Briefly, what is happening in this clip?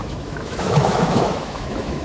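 Small Black Sea waves breaking and washing over a pebble beach.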